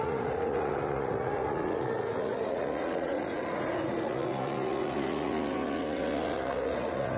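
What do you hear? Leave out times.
Several cars accelerating at full throttle side by side in a roll race, among them a straight-piped, cammed C6 Corvette V8. The engine notes climb in pitch and drop back at each gear change.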